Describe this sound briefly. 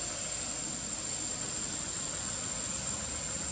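Steady background noise with a constant high-pitched whine running over a low, even hiss; no monkey calls are heard.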